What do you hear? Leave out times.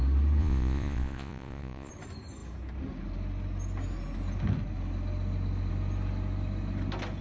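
Side-loader garbage truck's diesel engine running, revving up in several bursts to drive the hydraulic pickup arm as bins are lifted and emptied, with a few sharp clanks.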